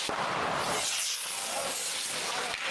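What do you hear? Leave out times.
Carretilles (hand-held ground rockets) hissing loudly and without a break as they spray sparks.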